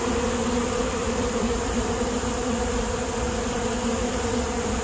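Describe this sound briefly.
Steady buzzing hum of a dense crowd of honeybees feeding and flying over fruit, an unbroken drone.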